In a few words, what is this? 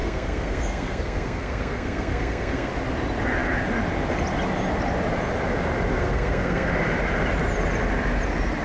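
wind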